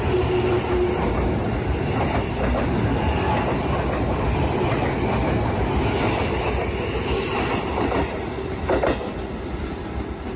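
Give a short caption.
JR East E233-series electric commuter train running along the platform, its wheels clattering over the rails.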